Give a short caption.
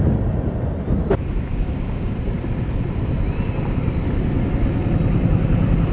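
Steady low rumble of a motor scooter ride: engine, tyre and wind noise.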